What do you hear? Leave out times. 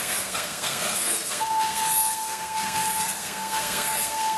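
Darjeeling Himalayan Railway B-class steam locomotive working hard, its exhaust chuffing in an even beat with a hiss of steam.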